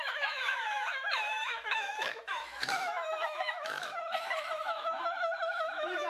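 High-pitched laughter: one person giggling in a long, wavering run that goes on without a break.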